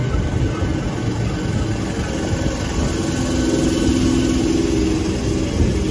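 Southeastern Class 465 Networker electric train running along the platform: a steady rumble of wheels on rail with a low traction-motor hum that swells a little past the middle.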